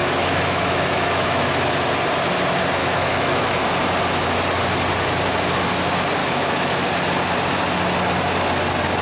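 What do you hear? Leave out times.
Loram rail grinder train grinding the rail as it passes: a loud, steady, harsh grinding noise from the rotating grinding stones on the railhead, mixed with the hum of its diesel engines.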